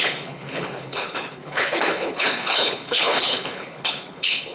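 Irregular clacks and knocks of small hard toy pieces and a box being handled, several in quick succession, loudest a little past the middle.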